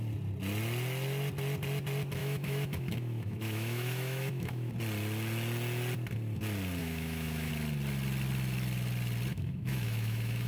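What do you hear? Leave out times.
A stripped GM pickup's engine is revved hard and held high, dropping back and climbing again several times. It is doing a burnout, with a rear wheel on a flat tire spinning in place until it smokes.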